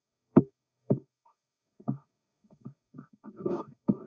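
Scattered soft knocks and clicks from someone handling a computer at a desk, about five of them at uneven intervals, then a short flurry of taps with a brief rustle near the end. They are picked up by a video-call microphone.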